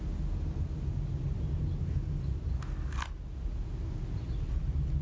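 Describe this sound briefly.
Steady low rumble of background noise.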